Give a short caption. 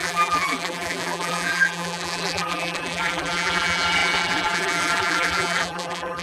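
Busy city street traffic with trams and buses passing, a steady background rumble. Vehicle horns sound over it.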